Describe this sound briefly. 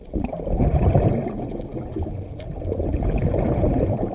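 Scuba diver breathing through a regulator underwater.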